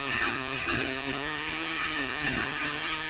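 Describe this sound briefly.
Enduro dirt bike engine revving up and down again and again under changing throttle, with a few sharp knocks from the bike jolting over rough ground.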